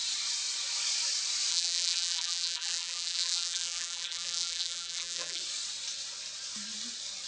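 Thin batter sizzling as it is poured into the hot, oiled cups of an electric takoyaki pan. It is a steady high hiss that eases off a little toward the end.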